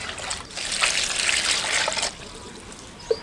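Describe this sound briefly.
Knife clicking through enoki mushroom stems on a wooden board and water splashing as the mushrooms are rinsed in a steel bowl.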